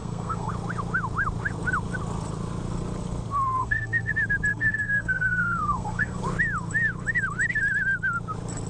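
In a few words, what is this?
siren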